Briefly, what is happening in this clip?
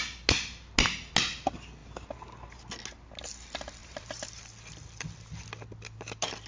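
A metal pick tapping and scraping at hard clay and rock around an embedded blue stone, in sharp, irregular clinks.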